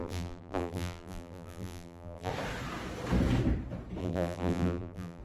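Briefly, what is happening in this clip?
Knocks and clatter of a microwave oven being handled and shifted on a kitchen counter.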